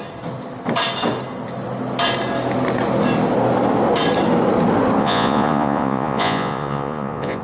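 Utility knife slitting packing tape and plastic wrap on a cardboard parcel: a rough crinkling rustle that swells in the middle, with several sharp clicks and knocks as the knife and box are handled.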